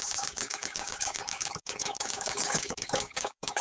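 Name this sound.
hand gripper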